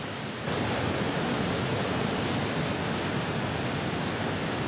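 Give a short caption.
Water blasting at full flow from the SDS valve outlet pipe at the base of a dam into the river: a steady rushing noise.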